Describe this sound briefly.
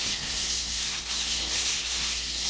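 Walls being sanded by hand with sandpaper by two people working at once: a continuous scratchy rubbing made of many overlapping strokes.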